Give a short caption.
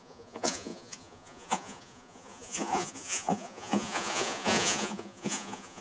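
Handling noises.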